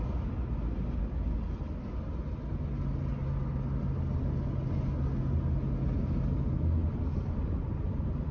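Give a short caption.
Road and engine noise inside a moving car: a steady low tyre rumble.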